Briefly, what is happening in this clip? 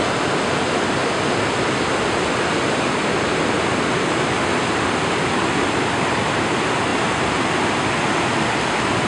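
Rushing water of a mountain stream tumbling down rocky cascades, a loud, steady rush.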